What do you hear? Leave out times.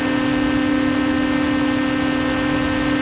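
Brushless electric motor and propeller of a TBS Caipirinha 2 FPV flying wing, whining at a steady pitch at constant cruise throttle.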